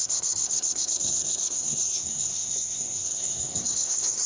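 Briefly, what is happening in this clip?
A cicada singing close by.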